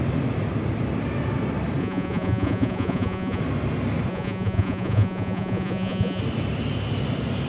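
Small FPV drone's propellers giving a steady rushing whir in flight, growing brighter and hissier about five and a half seconds in.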